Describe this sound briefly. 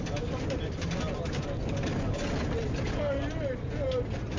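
Inside a Jelcz 120M city bus on the move: the diesel engine drones steadily under road noise, with constant rattling and clicking from the body and fittings.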